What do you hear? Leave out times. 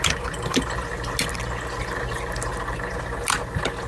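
Slime being squeezed, folded and stretched by hand, giving irregular sharp wet clicks and pops as trapped air bursts.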